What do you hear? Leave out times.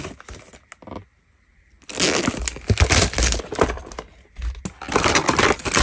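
Toy packaging being opened by hand: a cardboard box is pulled open and clear plastic packaging crinkles and tears, in stretches of crackling with short pauses between them.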